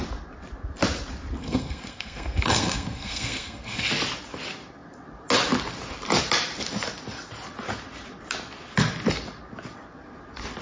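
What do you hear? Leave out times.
Cardboard shipping box being unsealed by hand: packing tape cut and torn off, and the cardboard flaps pulled open. Irregular tearing and scraping, with a few sharp knocks as the box is handled.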